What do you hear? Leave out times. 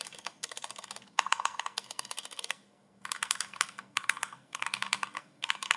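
Typing on a stock Drop CTRL High-Profile aluminium mechanical keyboard with lubed Momoka Frog linear switches and its original stabilizers, unmodded apart from the lube.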